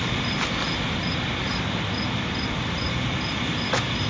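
A cricket chirping steadily in the grass, short high chirps repeated evenly a little over twice a second, over a low steady outdoor rumble, with a couple of brief clicks.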